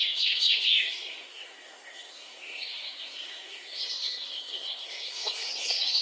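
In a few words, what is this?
bird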